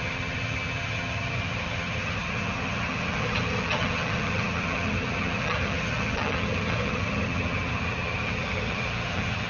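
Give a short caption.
Mitsubishi MS120 hydraulic excavator's diesel engine running steadily under load, its hydraulic tones shifting in pitch as the arm works.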